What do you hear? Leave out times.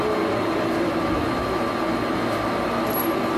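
Metal lathe running while turning metal: a steady machine hum.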